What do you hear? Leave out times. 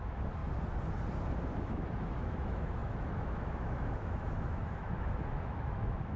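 Steady road and traffic noise from a moving car, a constant low rumble.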